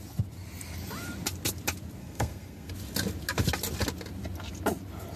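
Close handling of a can of moist snuff while a pinch is taken and packed into the front lip: scattered small clicks, ticks and rustles, thickest in the middle, over a steady low hum.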